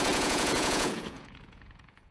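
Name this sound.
machine gun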